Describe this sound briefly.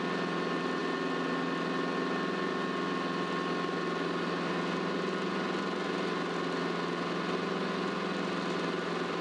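Schweizer 300CBi helicopter running, its four-cylinder piston engine and rotors heard from inside the cockpit as a steady drone with a whine.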